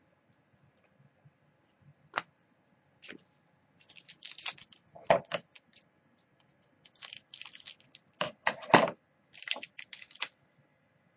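A hockey card pack's wrapper crinkling and crackling as it is torn open, and the cards being handled and flipped through. The sound comes as irregular clusters of crackles and snaps, the sharpest about five and nine seconds in.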